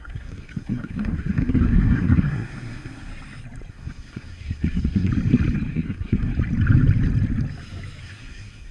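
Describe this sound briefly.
Scuba diver breathing through a regulator, heard from inside the neoprene hood.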